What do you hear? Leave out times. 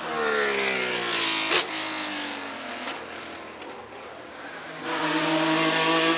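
1979 Renault RS10 Formula 1 car's 1.5-litre twin-turbo Gordini-Renault V6 accelerating hard on several runs past, its pitch climbing through each gear and dropping sharply at the shifts and lifts.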